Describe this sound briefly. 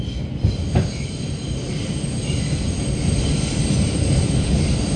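Inside an R142 subway car running at speed: a steady low rumble of steel wheels on rail, with high-pitched wheel squeal coming and going.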